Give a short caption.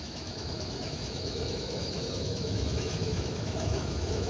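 Melbourne E-class Bombardier low-floor tram rolling around a curve and drawing up alongside.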